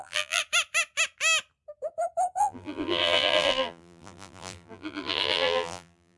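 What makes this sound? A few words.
goat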